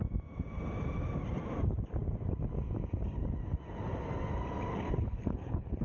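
Onboard sound of a Sodi electric go-kart driving hard, its motor whine rising and falling with speed over heavy wind buffeting on the microphone and chassis rumble.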